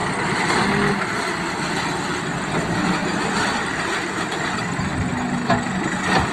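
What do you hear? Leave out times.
Diesel engine of a backhoe loader running and revving up and down repeatedly as it scoops, carries and dumps earth, with other earthmoving machines running in the background.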